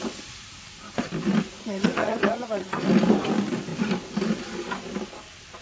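Shallots and garlic hitting hot oil in a large metal pot and sizzling. The sizzle comes up suddenly at the start, and a metal ladle scrapes and clicks against the pot as they are stirred. This is the tempering stage of a curry.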